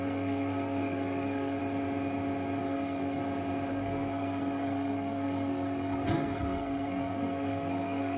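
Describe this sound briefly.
1992 Reishauer RZ 362A gear grinding machine running with a steady hum made of several held tones.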